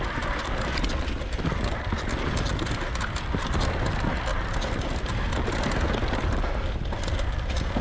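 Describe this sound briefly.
Electric mountain bike ridden along a rough forest trail: steady wind rumble on the microphone with a constant scatter of small clatters and knocks as the bike runs over the ground.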